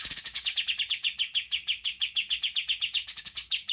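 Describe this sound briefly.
A caged kapas tembak songbird sings its rapid, rough rattling trill (besetan), with long runs of fast repeated notes.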